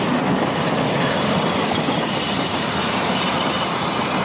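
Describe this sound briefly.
Narrow-gauge steam locomotive.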